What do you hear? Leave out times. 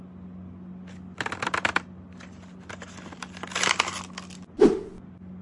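Blue slime packed with foam beads and glitter squeezed and stretched by hand, giving faint scattered crackles and pops.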